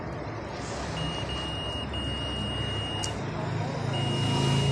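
Fluke 101 multimeter's continuity beeper giving a steady high beep as the probes sit across the IPM module's terminals: a dead short in the compressor-driver IPM of a Samsung inverter refrigerator. The beep sounds from about a second in, breaks off twice briefly, stops with a click about three seconds in, then starts again near the end, over a low rumble that grows louder.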